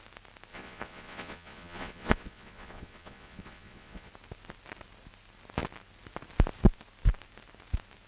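Scattered clicks and pops over a faint low hum, typical of crackle on an old optical film soundtrack. A louder run of pops comes in the last third.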